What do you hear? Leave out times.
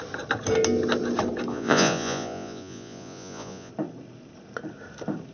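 Irregular clicks, rattles and scraping from a blue multi-turn potentiometer being wiggled and turned by hand in its metal mounting bracket on a circuit board, as it is worked loose for removal.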